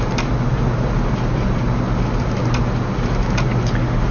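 A few sharp computer mouse clicks, two of them close together like a double-click near the middle, over a steady low hum of room noise.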